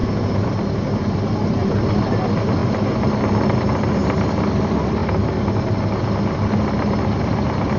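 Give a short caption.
The Caterpillar C13 ACERT diesel engine of a 2009 NABI 40-SFW transit bus running steadily, heard from on board with its engine cooling fans switched off.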